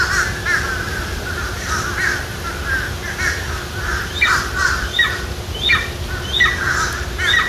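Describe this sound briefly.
Golden eagle calling.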